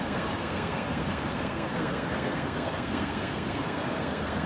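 A waterfall pouring over rocks: a loud, steady rush of falling water.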